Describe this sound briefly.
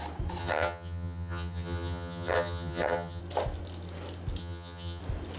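Knife cutting bell pepper on a cutting board: a handful of separate, irregularly spaced cuts.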